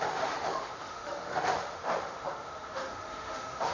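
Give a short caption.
Bowling alley noise from a nine-pin hall: balls rumbling down the lanes and irregular sharp clacks of balls and pins striking, over a steady high whine.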